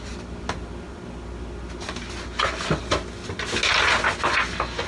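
A few soft handling taps, then a brief rustle of paper about four seconds in as a picture book's page is turned.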